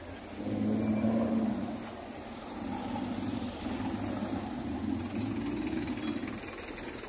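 Road traffic on a city street: a vehicle passing close by, louder from about half a second in, over a steady traffic rumble, with a thin high whine joining from about four and a half seconds in.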